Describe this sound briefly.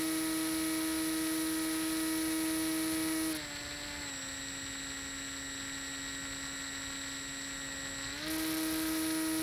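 Electric motor and propeller of a radio-controlled foam plane, heard from its onboard camera: a loud, steady whine over rushing air.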